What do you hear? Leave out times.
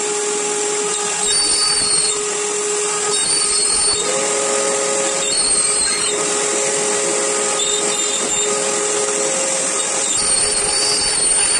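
CNC router spindle milling a wooden panel, with a shop vacuum running as its hose sucks up the chips at the bit. A steady, loud machine noise with a high whine that steps up and down in pitch now and then.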